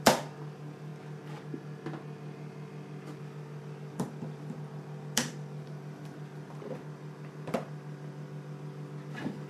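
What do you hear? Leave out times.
Clip-lock plastic container lid being unlatched, opened and clipped shut: a string of sharp plastic clicks and snaps.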